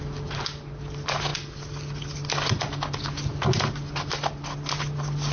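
Stickerless plastic twisty puzzle cube being turned in the hands: irregular sharp clicks and clacks as its pieces turn and snap into place, a few louder than the rest.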